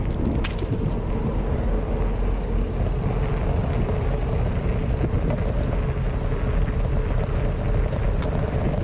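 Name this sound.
bicycle bell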